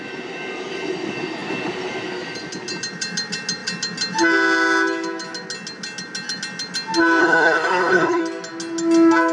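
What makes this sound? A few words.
train horn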